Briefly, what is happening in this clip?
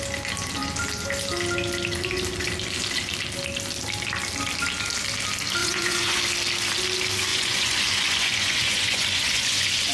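Tuna-stuffed eggplant halves sizzling as they shallow-fry in hot oil in a nonstick pan.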